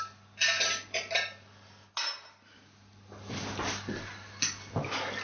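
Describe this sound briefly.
A quick series of clinks and knocks from hard objects being handled, some ringing briefly, over a steady low hum.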